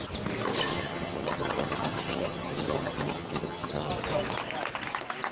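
Tennis balls struck by racket strings in a rally on an outdoor hard court: a string of sharp pops, coming more often in the last couple of seconds, with people's voices talking in the background.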